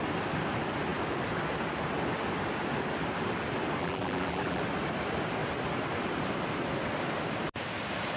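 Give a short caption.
Waterfall cascading over rock ledges: a steady rushing of falling water.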